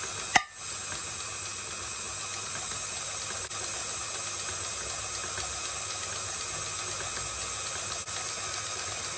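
A single sharp click about half a second in as the ring-pull tab of a metal tin snaps off, over a steady hiss and hum of background noise.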